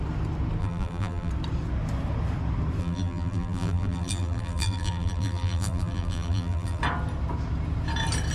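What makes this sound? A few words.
chain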